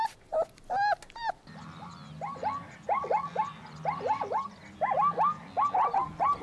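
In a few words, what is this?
puppy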